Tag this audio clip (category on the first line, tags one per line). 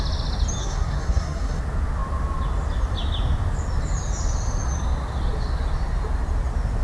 Soundscapes > Nature
alice-holt-forest
field-recording
nature
raspberry-pi